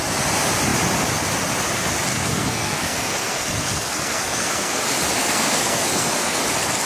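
Steady rush of small waves breaking and washing up a sandy beach.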